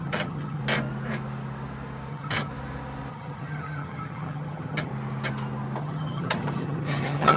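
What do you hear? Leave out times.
Tractor engine idling: a steady low hum, with a few sharp clicks and knocks scattered through it.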